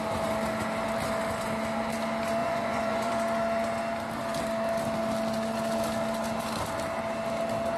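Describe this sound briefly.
Corded electric leaf blower-vacuum running in vacuum mode, sucking up dry leaves. Its motor gives a steady high whine, with leaves clicking and rattling through the intake tube.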